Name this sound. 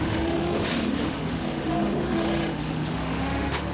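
race car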